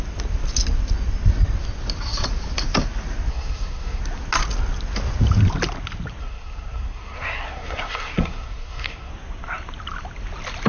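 Kayak paddling: the paddle blades dip and pull through the water, with water sloshing and dripping, and a few sharp knocks about four, eight and ten seconds in.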